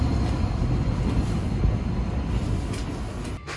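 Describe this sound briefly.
Rumble of a moving train heard from inside the carriage.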